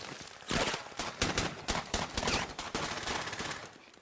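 Battle gunfire: rapid, overlapping rifle and machine-gun shots. The firing thins out and fades about three and a half seconds in, then one loud shot cracks right at the end.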